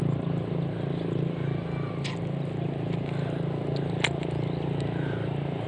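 An engine running at a steady speed, with a few faint sharp clicks about two seconds apart.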